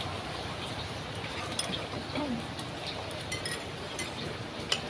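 Spoons clinking against plates and bowls during a meal: a handful of light, scattered clinks, the two loudest near the end.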